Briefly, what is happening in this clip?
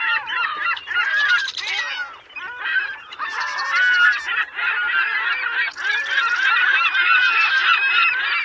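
A flock of birds calling, many honking calls overlapping in a continuous chorus.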